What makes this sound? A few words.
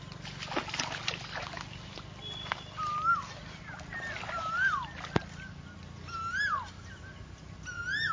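bird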